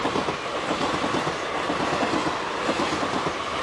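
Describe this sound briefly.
Express train passing at speed behind a WAP-5 electric locomotive.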